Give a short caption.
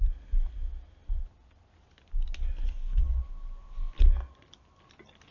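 Hands trussing a raw chicken with string on paper: irregular soft taps and rustles with dull low thumps, coming in several bursts with short pauses between them.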